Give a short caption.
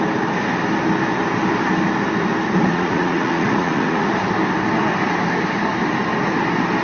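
JR Hokkaido 735 series electric train running along the line, heard from inside the car: a steady, even running noise.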